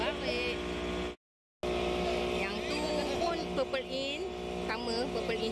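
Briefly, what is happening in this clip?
A small boat's engine running at speed under way.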